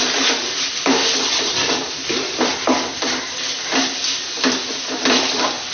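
A spatula stirring and scraping a thick onion, chilli and spice masala around a metal pan, over a light sizzle of frying in coconut oil, with sharper scrapes about a second and two and a half seconds in. This is the masala being sautéed so that the raw smell of the added coriander and pepper powders cooks off.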